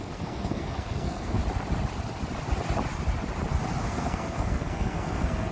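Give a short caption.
Wind buffeting the microphone over the steady rush of a ferry's wake churning alongside the hull.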